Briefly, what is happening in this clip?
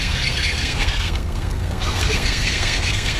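Wind rumbling on the microphone while a baitcasting reel is cranked to bring in a hooked fish.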